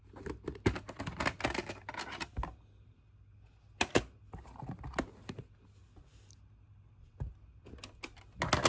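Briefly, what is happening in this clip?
Plastic VHS clamshell cases being handled, slid and set down against one another, giving irregular clusters of clicks and clattering knocks.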